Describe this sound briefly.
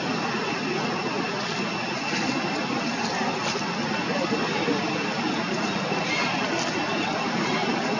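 Steady background noise with indistinct voices mixed in, and a thin continuous high-pitched tone throughout.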